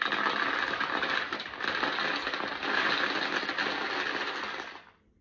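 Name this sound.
pouring stones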